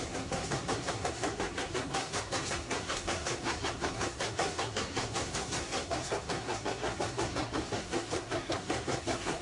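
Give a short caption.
Steam-hauled coal train running steadily, with a fast, even rhythm of beats that keeps on without a break.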